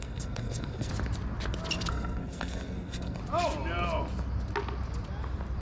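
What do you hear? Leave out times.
Pickleball rally: sharp pops of composite paddles striking the hollow plastic ball, about a dozen irregularly spaced hits.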